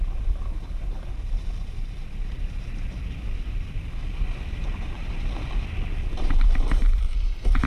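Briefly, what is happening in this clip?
Snowboard sliding downhill on packed snow, its edge scraping with a steady hiss, under low wind rumble on the action camera's microphone.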